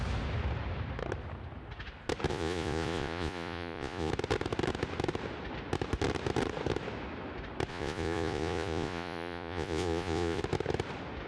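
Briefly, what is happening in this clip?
Daytime fireworks shells bursting.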